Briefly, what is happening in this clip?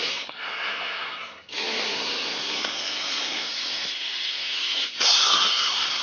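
A person blowing by mouth into the valve of an inflatable travel pillow: three long, steady blows of rushing air, with a quick in-breath between each.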